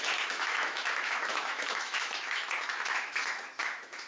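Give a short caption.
A small audience applauding with hand claps.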